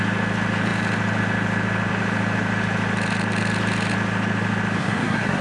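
A docked Coast Guard patrol boat's engine idling: a steady low hum with a thin, constant high tone above it.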